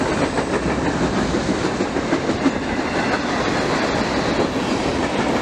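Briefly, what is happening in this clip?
Mixed freight train's cars rolling past close by: a steady rumble and clatter of steel wheels on the rails.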